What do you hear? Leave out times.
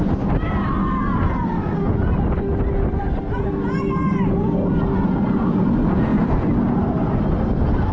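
Suspended roller coaster train running through its turns, heard from the rider's seat: wind rushing over the microphone and a steady low running hum from the train, with riders' shouts and squeals rising and falling throughout.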